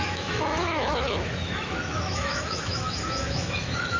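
Small birds chirping in quick repeated series over a steady low background hum. About a second in there is a brief, louder call with a wavering pitch.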